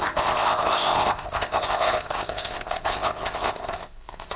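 Poker chips clattering and rattling as a hand stirs through them in a cup to draw one out, a dense run of small clicks.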